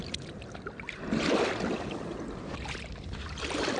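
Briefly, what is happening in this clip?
Shallow seawater sloshing and splashing around a hand holding an undersized bass in the water to revive it.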